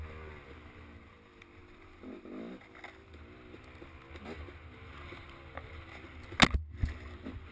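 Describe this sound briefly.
Off-road vehicle engine running and revving up and down through a ride over rough trail, with sharp knocks and clatters as it jolts over rocks, several of them in clusters.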